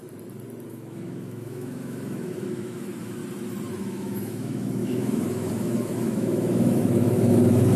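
A low rumble that grows steadily louder, peaking near the end.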